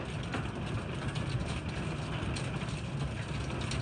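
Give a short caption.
Heavy rain with hail: a steady rush of downpour with many sharp clicks and taps of hailstones striking the wooden deck and nearby surfaces.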